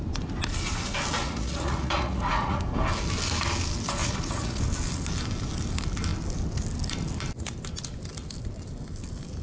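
Wood fire crackling in a steel fire pit, with sharp pops over a steady low rumble. Bacon fat sizzles on a metal tray set over the flames.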